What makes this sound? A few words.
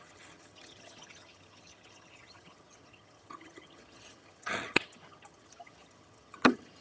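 water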